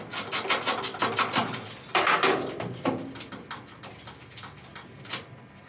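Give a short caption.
Knocks, clicks and clatter of a classic Mini Clubman's old steel boot lid being worked loose and lifted off the car, with several runs of rapid clicking.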